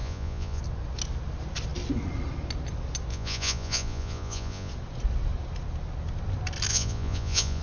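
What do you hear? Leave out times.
Small metal clicks and clinks of an aluminium spin-on oil filter adapter and its bolts being handled and fitted against a motorcycle engine's oil pump.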